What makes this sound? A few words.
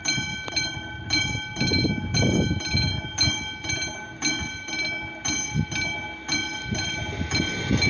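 crossing bell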